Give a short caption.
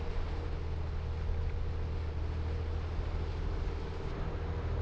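A boat's motor running steadily under way, a low drone with a constant hum, over a rush of water and wind.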